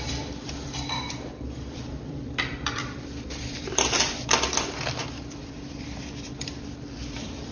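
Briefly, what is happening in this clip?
Small metal pick scraping and picking at a raw egg's shell, chipping pieces off the inner membrane.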